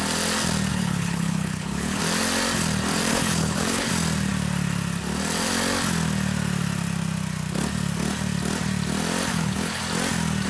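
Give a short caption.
Honda PCX 150 scooter's single-cylinder engine through a Krace 'standard racing' aftermarket muffler.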